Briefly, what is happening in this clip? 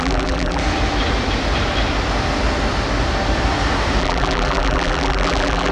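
Steady shipyard machinery noise.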